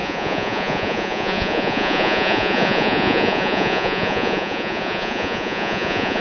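Ocean surf: a steady rush of waves that swells and eases slowly.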